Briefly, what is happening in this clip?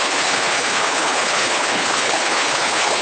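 A twin waterfall plunging from a rock ledge into a pool gives a steady, even rushing hiss with no breaks.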